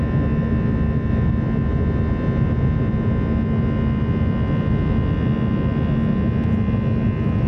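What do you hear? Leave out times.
Airbus A321 jet engines at takeoff thrust, heard inside the cabin over the wing: a loud, steady roar with a steady whine on top, through the takeoff roll, lift-off and the first of the climb.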